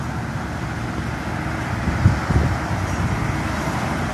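Street traffic noise from passing road vehicles, growing louder in the second half as a car approaches, with brief low rumbles of wind on the microphone.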